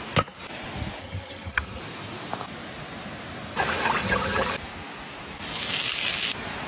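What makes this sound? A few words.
sizzling food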